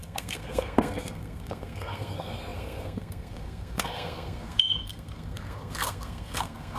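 Someone tearing and biting air-fried Popeyes fried chicken and chewing it, with many short wet mouth clicks and smacks. A brief high squeak sounds about four and a half seconds in.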